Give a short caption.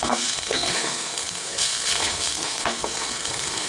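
Chopped ridge gourd peel and a green chilli sizzling steadily in hot oil in a kadai on low flame, with a spatula knocking against the pan a few times as they are stirred.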